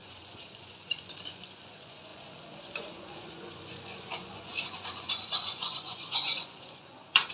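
Metal spatula scraping and tapping on an iron tawa while working under a frying malpua, in scattered short strokes that bunch together in the second half, with one sharp clink about six and a half seconds in.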